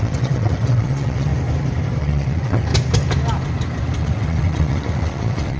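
Boat engine idling with a steady low rumble, with a few sharp knocks about halfway through.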